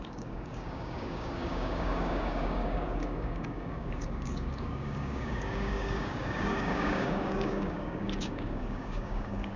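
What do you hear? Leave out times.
A cat chewing dried sardines (niboshi).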